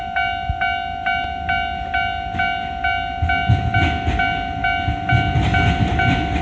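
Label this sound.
railroad crossing bell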